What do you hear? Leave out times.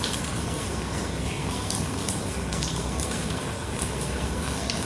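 Raindrops dripping into a basement.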